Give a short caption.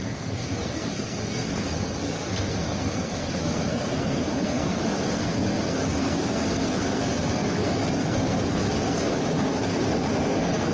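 Steady rumble and rail noise of a passenger train heard from inside a coach as it runs through the underground cross-city tunnel, growing gradually louder as the train gathers speed.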